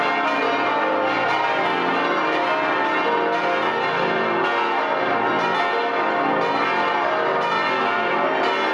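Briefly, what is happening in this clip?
Full peal of the Stiftskirche Herrenberg's twenty swinging church bells ringing together: a dense, continuous, unbroken mass of overlapping bell strikes, heard from right among the bells in the belfry.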